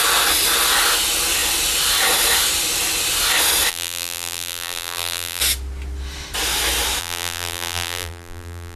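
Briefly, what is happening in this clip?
Airbrush spraying paint at high pressure.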